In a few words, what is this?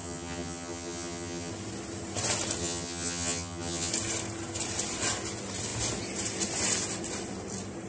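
rice washing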